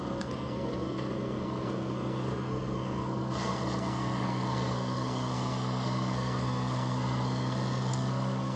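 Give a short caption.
An engine running steadily at a fairly constant speed, its pitch shifting slightly now and then.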